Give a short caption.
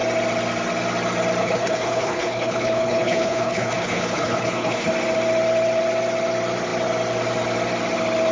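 Fishing boat's engine running steadily under way at an even pitch.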